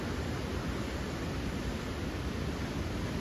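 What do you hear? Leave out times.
Swollen Koshi River in flood, water rushing and churning at the barrage as a steady rushing noise.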